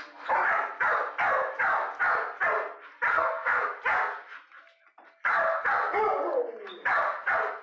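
Dog barking in a fast run of sharp barks, about three a second, with a short pause about halfway through before the barking resumes.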